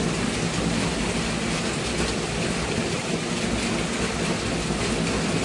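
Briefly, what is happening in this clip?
Heavy thunderstorm rain pouring down in a steady, even hiss.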